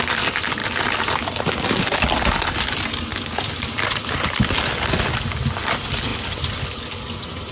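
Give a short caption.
Kitchen prep sounds: light clicks and taps.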